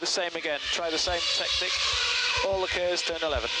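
Formula 1 team radio broadcast: Mark Webber's Red Bull race engineer speaking to him over the in-car radio in a compressed, hissy radio voice. He is telling Webber to use the same tactic and deploy all his KERS at turn 11 to attack the car ahead. The message cuts off abruptly at the end.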